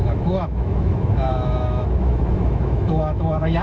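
Steady low road and engine rumble inside the cabin of a moving car, under conversation.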